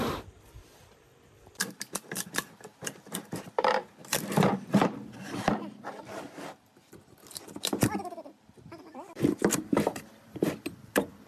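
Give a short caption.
Heavy wooden slabs handled on a wooden worktable: a sharp knock as a slab is set down.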